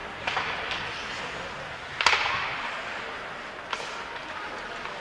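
Ice hockey play in a rink: four sharp cracks of stick and puck, the loudest about two seconds in, each with a short echo, over steady arena background noise.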